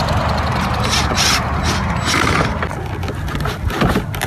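Cordless drill driving a screw through a vinyl fence rail into the post to lock the rail in place, with a short squeak partway through and a few light clicks near the end.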